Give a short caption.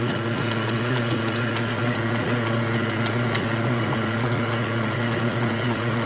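Small metal lathe running at steady speed, its motor and spindle giving a constant low hum with a few steady higher whining tones, while a tap cuts threads in the spinning workpiece. An occasional faint tick sounds over the hum.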